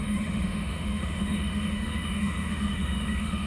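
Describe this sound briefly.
Bell 206 JetRanger helicopter on the ground with its Allison 250 turboshaft running and the main rotor turning slowly, heard from inside the cabin: a steady low drone with a faint turbine whine above it.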